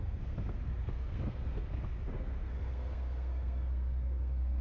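Semi truck driving on a gravel road: a steady low rumble of engine and tyres under heavy wind noise on the microphone, with scattered small ticks and rattles throughout.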